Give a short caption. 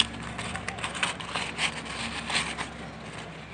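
Paper banknotes and a handmade paper wallet rustling and crinkling as the notes are folded and pushed into it: a run of faint, short, irregular rustles.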